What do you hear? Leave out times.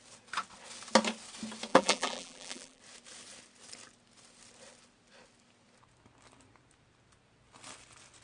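Thin plastic disposable gloves and a clear plastic soap mold crinkling as hands turn bars of soap, with a few sharp clicks and taps.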